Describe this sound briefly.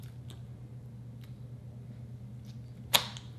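White slime popping and crackling as fingers poke and press it on a countertop.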